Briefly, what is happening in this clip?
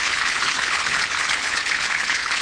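Concert audience applauding.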